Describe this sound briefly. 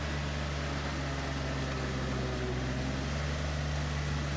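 Yanmar EF393T four-wheel tractor's diesel engine running steadily while the tractor tills a wet rice paddy with its rotary tiller.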